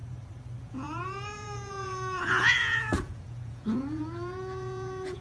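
Domestic cat giving two long, drawn-out yowls, each rising in pitch and then held, with a short sharp click between them. A steady low hum runs underneath.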